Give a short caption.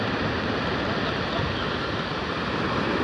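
Steady wind rushing across the microphone over the continuous wash of surf breaking on a beach.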